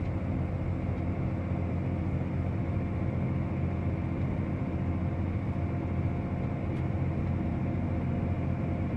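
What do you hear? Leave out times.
Diesel engine of a John Deere tractor running steadily while driving across a field, heard from inside the cab as a constant low drone.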